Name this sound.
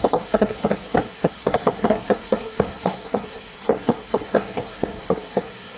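stylus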